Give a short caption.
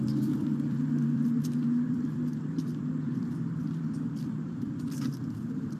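A steady low motor hum, like an engine running nearby, with scattered light clicks and rustles.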